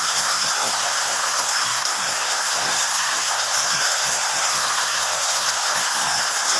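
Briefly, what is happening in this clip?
Steady rain falling on broad banana leaves and other foliage, a dense, even hiss.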